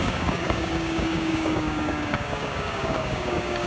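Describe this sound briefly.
Mercury 115 hp two-stroke outboard motor running at speed, a steady engine note that eases slightly lower in pitch, over rushing water and wind on the microphone.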